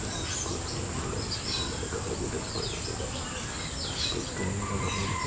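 Small birds chirping, many short scattered calls, over a steady high-pitched whine from insects.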